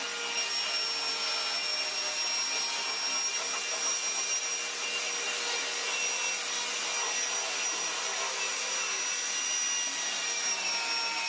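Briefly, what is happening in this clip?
Handheld electric rotary tool running at high speed with a steady high whine, its burr bit grinding into wood; the pitch wavers and dips slightly now and then as the bit loads up in the cut.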